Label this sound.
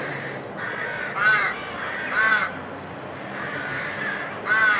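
bird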